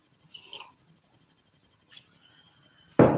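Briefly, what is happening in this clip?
Handling noises close to the microphone.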